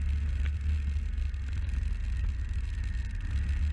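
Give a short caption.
Can-Am 1000R XMR ATV's V-twin engine running steadily at trail speed, with a faint wavering whine above it. Heavy wind rumble on the hood-mounted camera's microphone underlies it throughout.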